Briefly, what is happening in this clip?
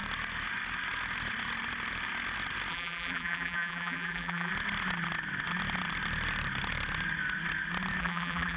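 A USAC midget race car's four-cylinder engine at racing speed, heard from on board the car, running loud and steady.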